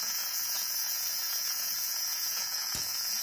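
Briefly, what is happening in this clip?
Electric welding arc burning in one continuous run, a steady even hiss.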